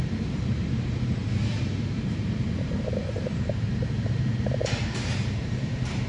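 Steady low rumble throughout, with brief rustling swishes about four and a half seconds in and again shortly after.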